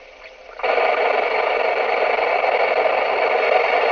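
FM radio receiver's speaker hissing with static, starting suddenly about a second in and holding steady: the squelch has opened on a channel with no voice on it.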